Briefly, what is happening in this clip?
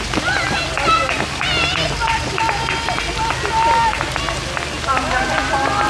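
Background chatter of several people talking at once, none of it clear words, with a few sharp clicks.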